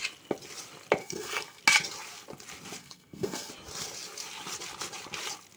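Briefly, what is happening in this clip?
Hands kneading and squeezing raw duck pieces with onion and thick spice paste in a metal pot, with faint, irregular clicks and scrapes as the meat moves against the pot.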